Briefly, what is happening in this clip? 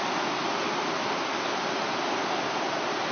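Rushing water of the Falls of Dochart, the River Dochart pouring over its rocky rapids: a steady, even noise that does not change.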